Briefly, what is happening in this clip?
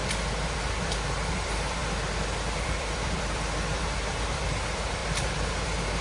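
Steady hiss of running water from a small stream.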